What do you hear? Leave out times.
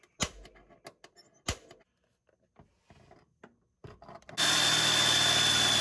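Two sharp snaps of an automatic center punch marking a hole in the car's sheet metal.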